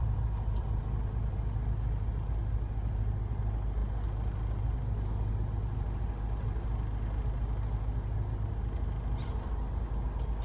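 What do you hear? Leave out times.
Fishing boat's engine running with a steady low drone, heard from inside the wheelhouse.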